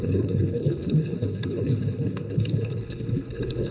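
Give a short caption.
Underwater sound picked up by a submerged camera on a rocky seabed: a steady low rush of moving water, with scattered faint clicks.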